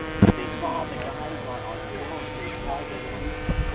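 A steady electrical hum and buzz, unchanging in pitch, with faint indistinct murmuring underneath and a brief click about half a second in.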